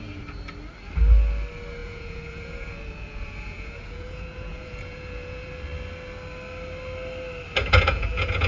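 Electric forklift's hydraulic pump motor whining steadily, its pitch shifting slightly as it works the forks to lift and tip a heavy beech log. There is a low thump about a second in and a brief run of knocks and clatter near the end as the log shifts on the fork.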